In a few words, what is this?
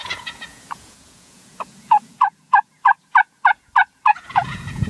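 turkey call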